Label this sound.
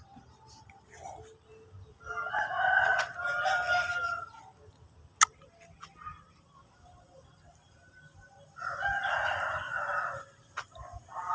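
rooster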